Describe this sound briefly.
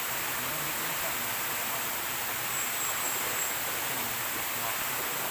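Stream water running steadily over rocks into a forest pool, with faint high-pitched chirping in short runs a few times.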